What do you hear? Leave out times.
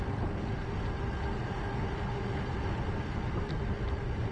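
Wind noise on a GoPro's microphone while cycling along a road, with a steady hum under it. Cars pass by a few times.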